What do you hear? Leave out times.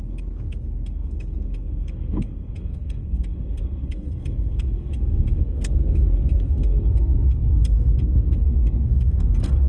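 Car interior while driving: a steady low rumble of engine and tyre road noise.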